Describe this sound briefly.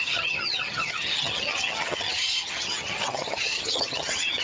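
Many caged songbirds chirping and squeaking at once: a dense, overlapping chorus of short, high calls that rise and fall.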